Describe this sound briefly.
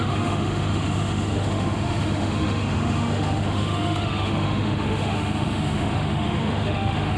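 Heavy construction machinery engine running steadily: a constant low drone that neither rises nor falls, with voices faintly underneath.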